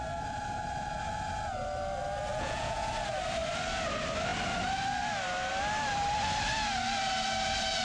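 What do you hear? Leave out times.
FPV racing drone's motors and propellers whining, the pitch wavering up and down with the throttle and growing steadily louder.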